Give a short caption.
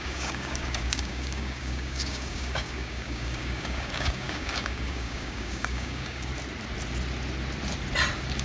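Small twig fire crackling under a cooking pot: irregular sharp pops and clicks over a steady low rumble.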